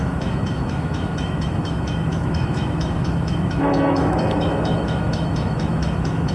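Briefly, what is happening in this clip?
Multi-chime air horn of an approaching Norfolk Southern freight locomotive: a couple of short blasts.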